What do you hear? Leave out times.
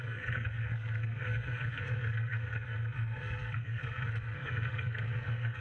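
Farm machinery engines in three successive cuts: a loud engine running with a strong low hum.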